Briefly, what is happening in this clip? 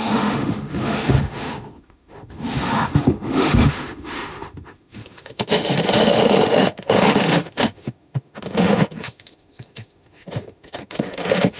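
Opening a cardboard shipping box by hand: packing tape slit with a utility knife and torn, cardboard flaps scraped and knocked, with many small clicks and rustles.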